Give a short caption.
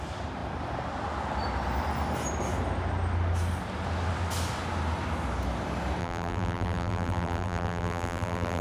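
New York City transit buses (a New Flyer C40LF CNG and a New Flyer Xcelsior XN40) driving past in street traffic.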